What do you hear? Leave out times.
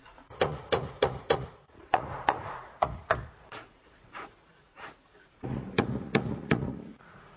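A hammer striking wooden roof planks in three quick runs of about four or five blows each.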